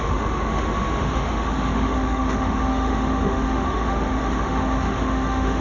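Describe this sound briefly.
A self-loading concrete mixer truck's engine running steadily under load as its loader bucket is lifted and tipped up over the drum.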